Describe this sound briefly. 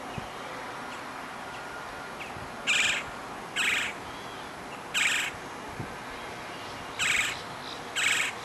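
Woodpecker giving short, loud single calls in two bouts.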